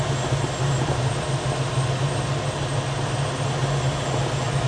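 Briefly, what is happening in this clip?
Steady rush of airflow inside the cockpit of a DG-505 two-seat glider gliding on final approach, with a steady low hum underneath.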